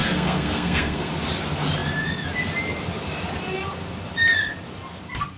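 Steady heavy rumble and hum of a running Lintec CSD 3000 asphalt mixing plant, with short high metallic squeals about two seconds in and again past four seconds. The rumble eases off near the end.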